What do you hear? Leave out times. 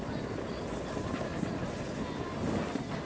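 Wind rushing on the microphone over the low rumble of a Begode Master V4 electric unicycle riding along a dirt trail.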